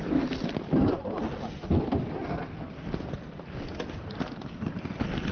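Wind buffeting the microphone with rustling and scattered clicks and knocks, a louder knock about a second in and another about two seconds in.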